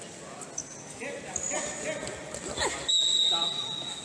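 Wrestlers scuffling on the mat, with a knock as they go down. About three seconds in comes a loud, steady referee's whistle blast, the loudest sound.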